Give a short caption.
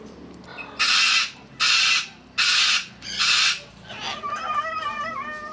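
Cockatoo screeching: four harsh, loud squawks in quick succession.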